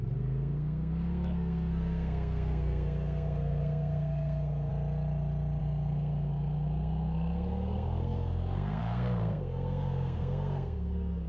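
Off-road vehicle engine climbing in revs over about two seconds, then holding a steady pitch under load. Near the end it revs up again and wavers up and down with the throttle.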